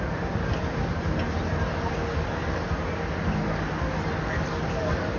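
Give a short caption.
Busy city-centre street ambience: a steady rumble of traffic with indistinct voices of passers-by.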